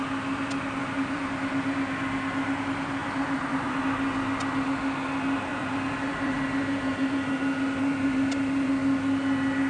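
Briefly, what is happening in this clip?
Boeing 777-200 airliner's twin jet engines idling as it taxis slowly, a steady hum with one unbroken low drone under a softer hiss.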